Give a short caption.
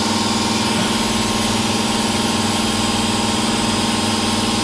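CNC vertical mill (a 1995 Haas VF-3) with its spindle running as an end mill cuts into a metal block. The machining sound is steady and unbroken, a constant hum with a high whine and a hiss over the top.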